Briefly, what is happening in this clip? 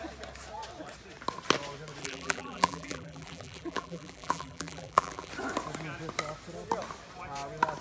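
Pickleball rally: paddles striking a hard plastic pickleball and the ball bouncing on the court.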